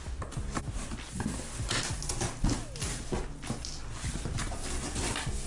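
Cardboard shipping box being opened by hand: flaps pulled back and folded with rustling, scraping and irregular knocks, the loudest a thump about two and a half seconds in.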